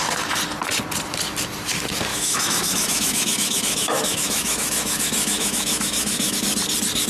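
2000-grit wet sandpaper on a sanding block rubbed back and forth over the wet clear coat of a Vespa's bodywork, levelling a paint run in the lacquer. After a few light clicks, quick, steady strokes set in about two seconds in.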